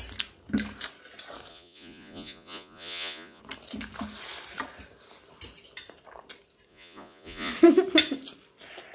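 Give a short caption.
Forks clinking and scraping on metal plates as noodles are eaten fast, in scattered short clicks and scrapes, with a few short bursts of voice.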